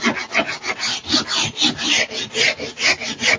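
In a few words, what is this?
sanding block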